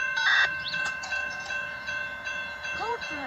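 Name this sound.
crossing bell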